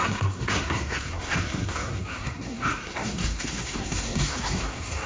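American bully puppies whimpering and panting as they move about, with many short clicks and knocks.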